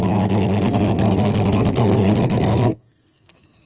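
Homemade valveless pulse jet built from a butane gas can and a steel tailpipe, running with a loud, steady low drone that cuts off abruptly about three seconds in.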